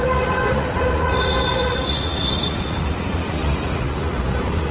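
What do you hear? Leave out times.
Steady city street traffic noise with a low rumble of passing vehicles.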